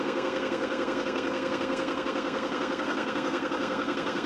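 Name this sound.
tractor engine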